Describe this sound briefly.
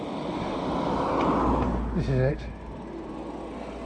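A road vehicle passing close by on the road alongside.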